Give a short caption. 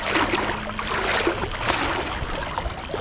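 Sea water swishing and sloshing around an angler's waders as he wades back through it, a swish at each stride.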